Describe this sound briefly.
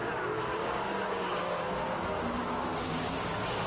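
A pack of stock cars racing, many engines running hard at once, their overlapping tones shifting in pitch as cars pass through the turn.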